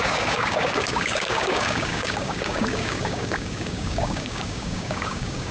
Simpson Lake Shore, Valley Park, Missouri, USA - Simpson Lake Shore
Waves lapping at shore of Simpson Lake. Also sound of wind blowing through dry grass and distant traffic